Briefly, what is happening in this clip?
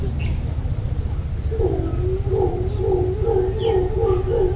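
Caged alimokon (white-eared brown doves) kept as decoy birds, calling.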